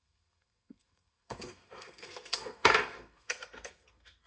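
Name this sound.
plastic handling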